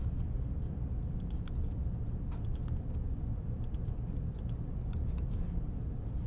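Keystrokes on a Mac keyboard: repeated Command-V paste presses give a series of separate short clicks over a steady low hum.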